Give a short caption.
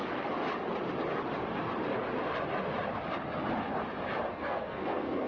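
Loud, steady roar of a Blue Angels F/A-18 Super Hornet's twin jet engines as it flies a pass trailing smoke, easing off slightly a couple of times.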